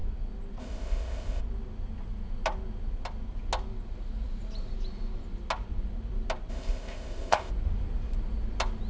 light snow, drops, creaky doors
Maribor, Slovenia, 18 January 2013